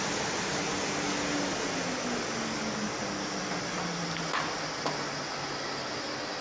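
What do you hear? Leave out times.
Perun MDS-170 electric multi-rip circular saw (two 45 kW motors) ripping a cant into boards at its top feed of 30 m/min.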